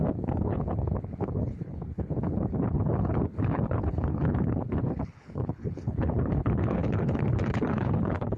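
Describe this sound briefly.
Strong, gusty wind buffeting the microphone: a loud, uneven rush that briefly drops away a few times.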